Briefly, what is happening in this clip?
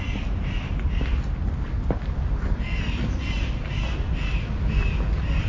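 A crow cawing in two quick runs of short, evenly spaced caws.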